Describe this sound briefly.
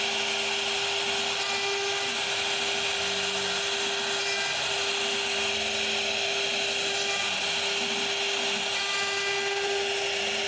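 CNC router spindle running with a steady high whine while its bit cuts grooves into a wood panel, over a constant hiss of cutting. Short faint tones come and go as the machine changes direction.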